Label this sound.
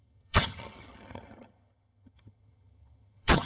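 shotgun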